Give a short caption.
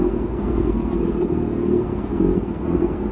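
Kawasaki Ninja H2's supercharged inline-four engine running under the rider at low speed in traffic.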